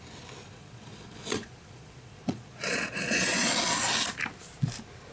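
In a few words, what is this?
utility knife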